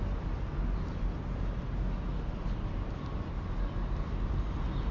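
Steady low rumble of city street traffic and urban ambience.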